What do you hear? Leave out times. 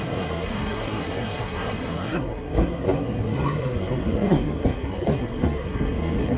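Electric multiple-unit train moving through the station: a steady low rumble of wheels on track with scattered clicks over rail joints.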